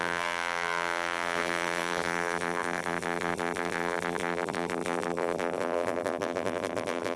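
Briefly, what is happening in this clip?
McCulloch Mac 10-10 two-stroke chainsaw.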